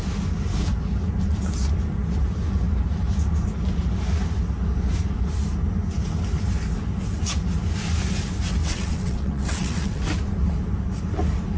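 A steady low rumble with a few faint clicks, one sharper click a little past the middle.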